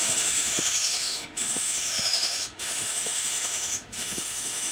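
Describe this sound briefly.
Turning tool cutting into wood spinning on a lathe: a continuous scraping hiss with steady high ringing tones, broken by many short breaks.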